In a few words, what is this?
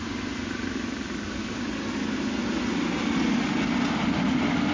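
truck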